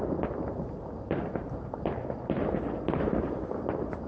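Fireworks popping in the background: about nine sharp cracks at irregular intervals over a steady low rumble.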